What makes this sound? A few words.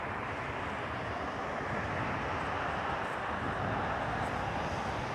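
road traffic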